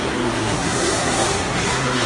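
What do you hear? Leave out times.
Dirt-track race car engines running at speed on the oval, a loud continuous drone whose pitch keeps rising and falling.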